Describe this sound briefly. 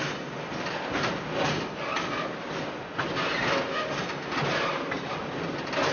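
Railway car rolling along the track, its wheels clicking and rattling over the rail joints over a steady running rumble.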